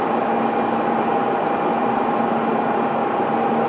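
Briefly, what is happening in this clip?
A stationary 800-series Shinkansen train's onboard equipment humming steadily, with a steady whine on top and no change throughout.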